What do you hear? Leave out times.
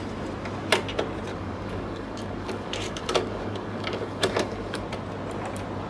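Handling noise of Canon LBP2900B printer parts: a small metal-bracketed part being pressed into the printer's plastic side frame.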